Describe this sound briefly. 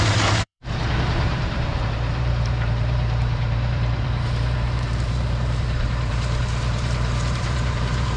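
Tractor's diesel engine idling with a steady low hum.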